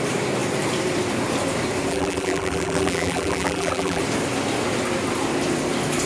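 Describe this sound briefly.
Jetted whirlpool tub running: a steady rush of churning, bubbling water over the constant hum of the jet pump motor.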